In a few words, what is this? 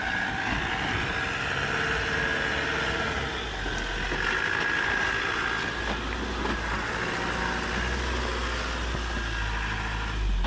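car engine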